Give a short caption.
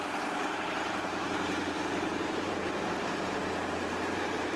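OSE A.351-class Alsthom diesel locomotive with its Pielstick engine running as it hauls a train past close by, a steady low engine drone under the rolling noise of the train.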